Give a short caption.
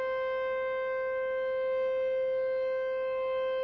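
American Signal T-128 rotating outdoor warning siren sounding a steady alert tone.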